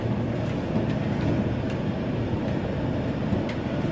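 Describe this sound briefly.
Steady low rush of a gas wok burner under a wok of onions sizzling in dark sauce as they are stir-fried, with a metal ladle clicking against the wok a few times.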